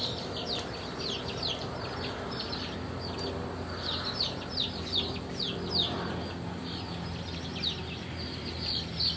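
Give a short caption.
Chicks peeping over and over in quick clusters of short, high, falling peeps, as a brood calls while going up to roost in a tree after the hen.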